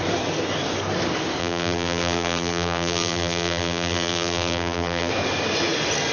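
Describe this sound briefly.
Steady, loud din of a busy exhibition hall, with faint motor whines from 1:10 scale RC drift cars rising and falling as they slide around the track.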